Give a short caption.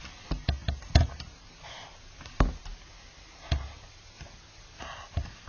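A pencil drawing short lines on paper along a drawing board's sliding straight edge.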